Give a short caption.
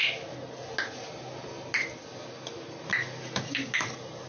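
Close-up eating sounds.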